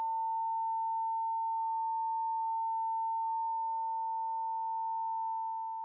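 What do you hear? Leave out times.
Censor bleep.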